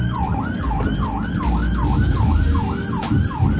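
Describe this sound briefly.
SAMU ambulance siren on a fast yelp.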